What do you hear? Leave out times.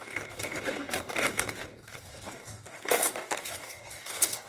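A run of light clicks and metallic clinks: packaged store merchandise knocking and sliding on metal pegboard hooks as it is handled.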